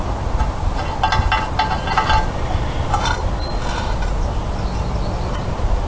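Metal clinking and light ringing from an air cleaner's metal lid and centre wing nut being fastened, in a quick cluster of clicks between about one and two and a half seconds and a few more around three seconds. A steady low rumble runs underneath.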